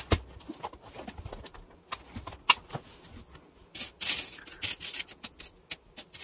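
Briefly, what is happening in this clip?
A clear plastic box of small metal charms being handled and opened, the charms clinking and rattling as fingers rummage through them to pick one out.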